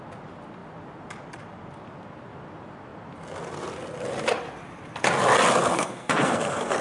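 Skateboard on a concrete bank: faint outdoor background, then urethane wheels rolling loudly over concrete with a sharp clack and two loud board impacts, the rolling fading away near the end.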